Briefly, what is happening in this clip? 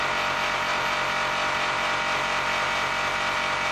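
DeWalt DWP849X variable-speed polisher running steadily, its spinning buffing pad working against a metal wheel.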